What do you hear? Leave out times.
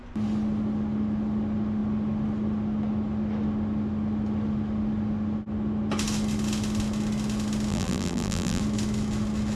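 A steady mechanical hum.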